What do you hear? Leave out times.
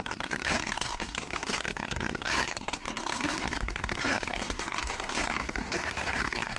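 Skate blades gliding and scraping over rough, frost-covered natural lake ice, giving a dense run of fast crackles and scrapes over a steady hiss.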